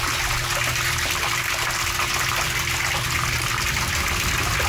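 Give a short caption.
Steady gushing and splashing of falling water, with scattered small ticks.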